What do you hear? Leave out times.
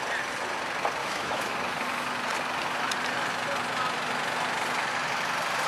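Airport apron ambience: steady engine noise from aircraft and ground vehicles, with faint voices of people nearby.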